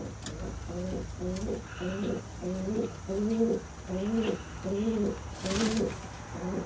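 Domestic pigeons cooing: a steady string of low coos, about one and a half a second, each rising and falling in pitch. A short burst of noise sounds about five and a half seconds in.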